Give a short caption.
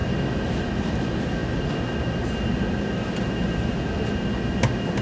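Pork sizzling on a grill over a steady restaurant background hum.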